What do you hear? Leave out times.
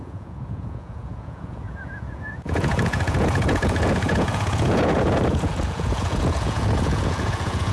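Motorcycle engine running while riding on an open road, heavily covered by wind buffeting on the microphone.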